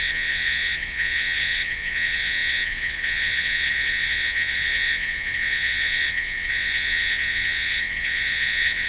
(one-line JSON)
{"title": "underwater density, Leliūnų sen., Lithuania", "date": "2016-09-05 11:40:00", "description": "autumnal underwater sounds", "latitude": "55.43", "longitude": "25.51", "timezone": "Europe/Vilnius"}